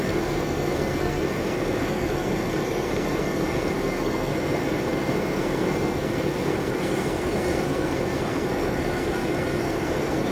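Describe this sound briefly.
Cab noise of an EMD FP7 diesel locomotive under way: its 16-cylinder EMD 567 diesel engine drones steadily.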